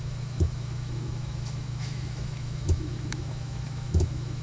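A steady low hum, with three faint computer-mouse clicks spread through it.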